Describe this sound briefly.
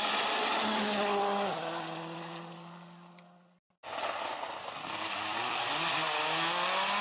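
Rally car engines at full speed. A Skoda Fabia R5's 1.6-litre turbocharged four-cylinder passes close.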